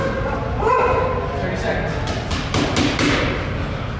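A brief cry about a second in, then a few sharp thuds around three seconds in, over the background noise of a large gym hall.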